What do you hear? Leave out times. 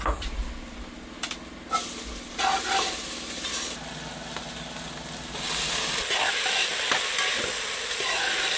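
Metal spoon stirring chopped vegetables in a metal cooking pot, clinking and scraping against the pot while the food sizzles.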